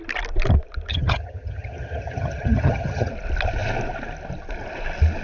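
Water gurgling and sloshing, with a couple of sharp knocks in the first second and a half.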